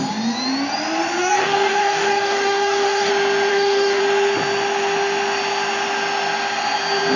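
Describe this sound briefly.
CNC router's 80 mm ER16 electric spindle spinning up.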